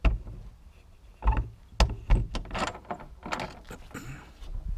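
Knocks, clicks and short scrapes from the door of a home smokehouse cabinet as its handle and latch are worked and the door is pulled open.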